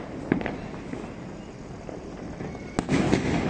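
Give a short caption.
Firecrackers and fireworks going off across the city: steady distant popping and crackling.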